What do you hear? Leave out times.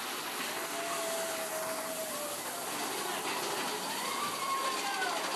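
Mine-train roller coaster running at speed: a steady loud roar of the cars on the track and rushing air, with a few thin, drawn-out high tones over it.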